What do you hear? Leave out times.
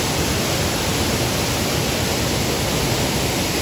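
Waterfall on a small peat-brown river pouring into a pool: a steady, even rush of falling water.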